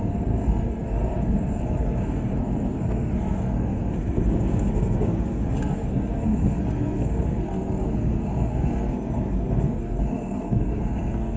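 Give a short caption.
Car driving, heard from inside the cabin: a steady engine and road-tyre noise.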